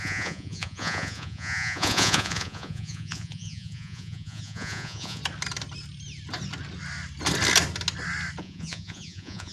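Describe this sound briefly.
Crows cawing in repeated runs of three or four harsh calls, over a steady low hum. Several short loud knocks or scrapes.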